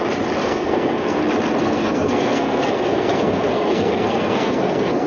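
Western Pacific EMD GP7 diesel locomotive passing close by at the end of a passenger train, its engine running and its steel wheels rolling over the rails in a loud, steady rumble.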